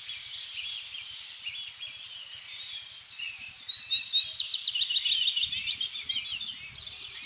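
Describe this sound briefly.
Several songbirds singing together in the morning.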